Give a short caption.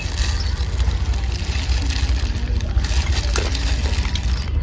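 Wind rumbling on the microphone outdoors.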